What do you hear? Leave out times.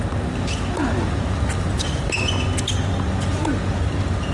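Tennis rally on a hard court.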